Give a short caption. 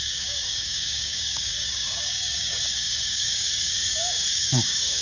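Steady, high-pitched chorus of insects buzzing without a break.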